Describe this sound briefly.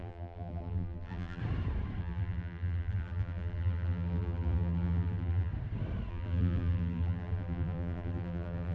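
Motorcycle engine revving up and down as the heavily loaded bike labours at low speed through deep sand.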